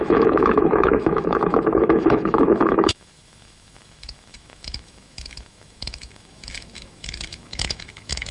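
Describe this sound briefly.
Running water in a bathroom: a steady hiss of water.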